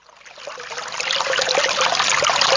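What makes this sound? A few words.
water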